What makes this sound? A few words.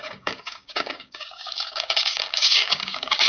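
card pack wrapper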